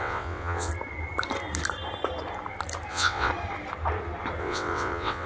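Close-up mouth chewing of hard, crunchy slate pencil pieces: irregular sharp crunches and small clicks, the loudest about a second in.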